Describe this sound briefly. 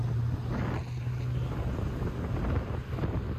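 A car on the move: a steady low engine drone under road and wind noise.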